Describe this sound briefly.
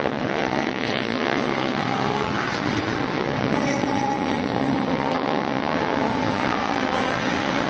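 Sports-prototype and GT race cars passing one after another, their engines rising and falling in pitch as they shift gears through the corner. Spray hiss from the wet track runs underneath.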